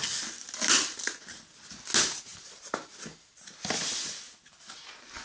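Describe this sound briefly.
Cardboard box being torn open by hand: a string of short, sharp rips and scrapes of cardboard at irregular intervals, with some rustling of the crumpled paper packing inside.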